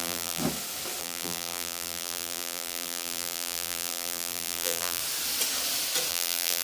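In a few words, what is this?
frying vegetables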